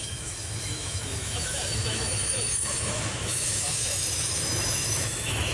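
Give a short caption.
Double-stack intermodal container cars of a CSX freight train rolling past on the rails: a steady, loud low rumble of wheels on track with faint high-pitched wheel squeal.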